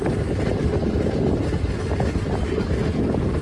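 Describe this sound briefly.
Moving passenger train heard from an open coach window: steady rumble of wheels on the rails, with a clickety-clack over the rail joints.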